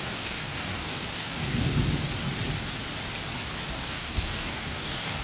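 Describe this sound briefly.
Steady rain hissing, with low rumbles coming and going.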